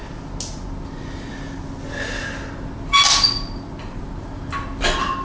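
Metal weight plates on a loaded barbell clanking as the bar is lifted and handled: one sharp ringing clank about two and a half seconds in and a smaller one near the end, over a low steady hum.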